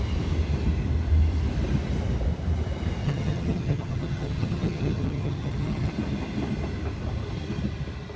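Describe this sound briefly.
Container freight train wagons rolling past close by.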